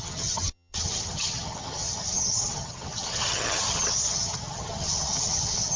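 Outdoor forest ambience: a steady high-pitched hiss that dips about every second and a half, with a short rush of noise a little past the middle. The sound cuts out for a moment about half a second in.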